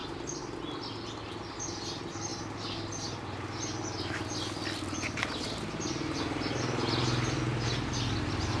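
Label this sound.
bird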